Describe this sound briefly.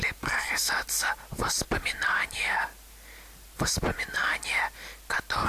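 A person whispering in short phrases separated by brief pauses; the words are not clear.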